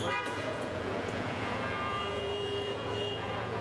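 Vehicle horns over steady traffic noise: a short toot about a quarter second in, then a longer steady horn note from about two seconds in that lasts just over a second.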